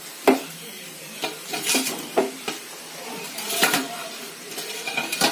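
Slotted metal spatula tossing and stirring noodles in a metal pan, knocking and scraping against the pan in about half a dozen irregular strokes.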